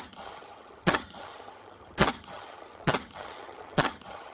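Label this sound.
pistol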